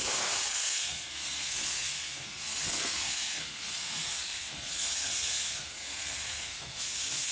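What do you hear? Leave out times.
Victorian Railways K class 2-8-0 steam locomotive starting away. A long, loud hiss of steam comes first.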